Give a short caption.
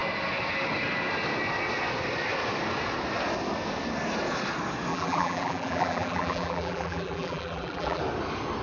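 Airbus A320-232's two IAE V2500 turbofans at takeoff thrust as the jet lifts off and climbs away.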